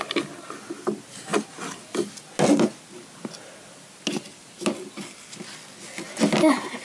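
Small plastic kinetic-sand cases being handled on a hard shelf: scattered clicks, taps and rubbing, with one sharp knock about two and a half seconds in.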